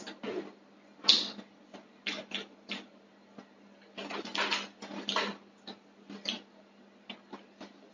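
Soft lip smacks and mouth noises of someone tasting gochujang chili paste: a handful of short separate sounds, the sharpest about a second in.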